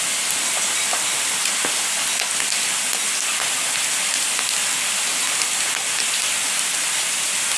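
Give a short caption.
Wood campfire burning: a steady hiss from the flames with frequent irregular pops and snaps from the burning logs.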